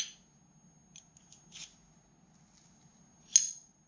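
Metal parts of a stripped Llama .32 pistol clicking and scraping against each other as the slide and barrel are handled. A short scrape comes at the start, then a few light ticks, then a sharper click about three and a half seconds in.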